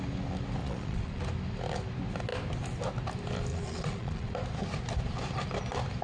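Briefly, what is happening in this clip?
A paperboard takeaway box being handled and opened on a desk: a few sharp taps and knocks with light rustling, over a steady low background hum.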